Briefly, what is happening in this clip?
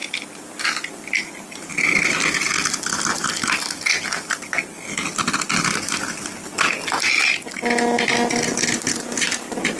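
Craft knife cutting through a bar of dry soap in repeated strokes, with crisp crackling as small cubes and thin shavings break off the bar.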